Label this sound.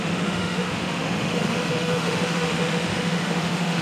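fire truck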